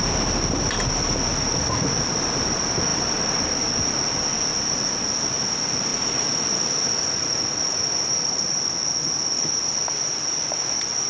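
Night insect chorus, crickets chirring as one steady high-pitched trill, with a couple of faint clicks.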